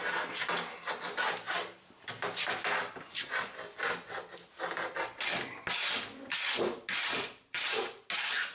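A hand blade scraping cured polyurethane glue foam off the edge of a cedar picket and its steel insert. The strokes are uneven at first, then settle for the last four seconds into short, regular strokes about two a second.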